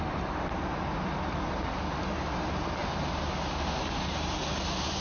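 Steady outdoor ambience: an even low rumble with a hiss over it, growing slightly louder and brighter near the end.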